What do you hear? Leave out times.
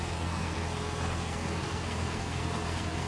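Yanmar mini excavator's diesel engine running steadily as the machine is worked.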